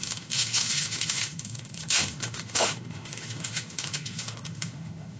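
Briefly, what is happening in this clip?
Panini Donruss basketball card pack wrapper crinkling as it is handled.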